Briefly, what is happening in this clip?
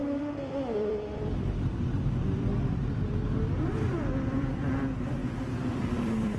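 Sport motorcycle engines accelerating hard, the revs climbing and dropping back at each upshift.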